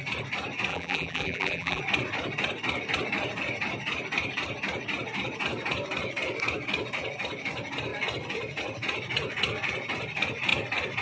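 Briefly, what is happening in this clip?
An engine running steadily at an even speed, a continuous rapid chugging with no change in pace.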